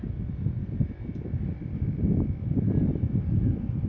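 Low, uneven rumble of wind buffeting a phone microphone outdoors.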